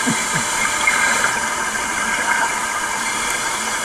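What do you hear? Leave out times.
Scuba diver breathing through a regulator underwater, with two hissing bursts of exhaled bubbles.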